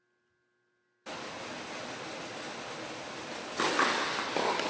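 A steady rushing hiss of room noise that starts abruptly a little over a second in and turns louder near the end.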